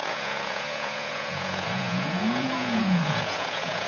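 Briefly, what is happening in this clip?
Homemade jigsaw powered by a 12V high-speed DC motor, running steadily as its crank-driven blade saws through MDF board.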